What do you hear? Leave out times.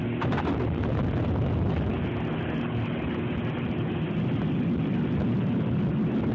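A small motorboat's engine running steadily at speed, with wind buffeting the microphone.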